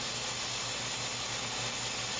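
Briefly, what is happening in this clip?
Timberking B-20 portable bandsaw mill running steadily, its engine driving the band blade as the saw head moves along a white oak log to cut a board, with a steady high hiss over the engine's hum.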